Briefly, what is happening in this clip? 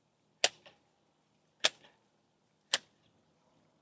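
Hand hedge shears snipping through the twigs of a ligustrum shrub being clipped into a ball.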